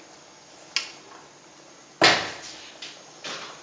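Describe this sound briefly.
A spoon knocking and scraping against an aluminium soup pot: a run of sharp clanks, some with a brief metallic ring, coming singly and in quick clusters after a quiet start.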